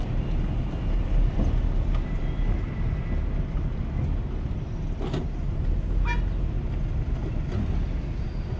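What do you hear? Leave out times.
Steady low rumble of a car's engine and tyres heard from inside the cabin while driving in town traffic.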